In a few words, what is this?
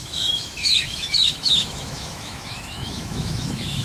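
bird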